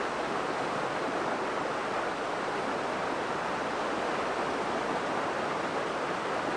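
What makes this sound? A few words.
waterfall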